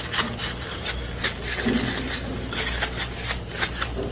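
Paper towel rustling and rubbing in quick, irregular strokes as old grease is wiped off a baitcasting reel's main gear.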